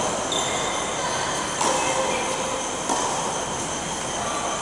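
Steady mechanical hum with high whining tones. Over it, short knocks come about every second and a half: tennis balls being struck and bouncing on the court.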